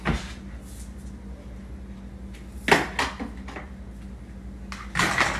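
Stainless steel pot and plastic lid being handled on a hob: a short click just after the start, a couple of sharp knocks about three seconds in, and a longer rustle around five seconds, over a steady low hum.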